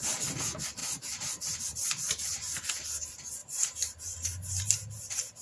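A hand rubbing a sheet of paper back and forth over a slab of polymer clay to burnish it flat: a quick run of soft, papery rubbing strokes.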